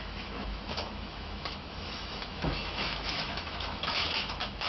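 Pen scratching on paper while writing by hand, with light paper rustling and taps. A quicker bunch of louder scratches comes about four seconds in.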